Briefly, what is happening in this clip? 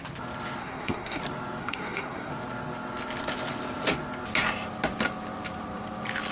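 Magnetic balls clicking and clacking against each other as magnet-ball pieces are set down and stacked by hand.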